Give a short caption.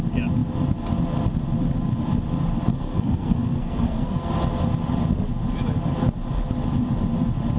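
Cockpit noise of a Cessna Citation Sovereign twin-turbofan business jet rolling out on the runway just after touchdown: a steady low rumble with a faint steady hum over it.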